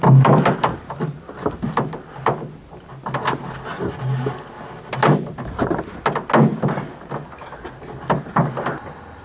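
Irregular clunks, clicks and knocks of hands handling parts and wiring on a car body during an emergency-light install, loudest about half a second in and again around five and a half and six and a half seconds in.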